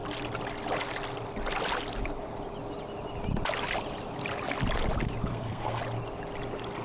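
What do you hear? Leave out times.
Bow-mounted electric trolling motor running with a steady hum, over wind and water noise, with a few short knocks.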